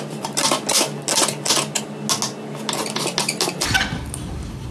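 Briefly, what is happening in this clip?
Knife cutting through a fresh pineapple slice on a wooden cutting board: a quick run of sharp knocks and snips as the blade passes through the peel and flesh and meets the board.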